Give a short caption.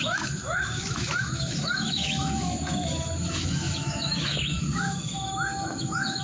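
Birds calling.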